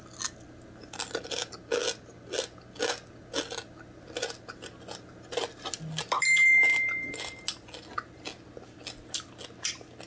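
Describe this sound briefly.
Chewing and crunching of crispy fried matambaka fish eaten by hand, with irregular crisp crunches and mouth clicks.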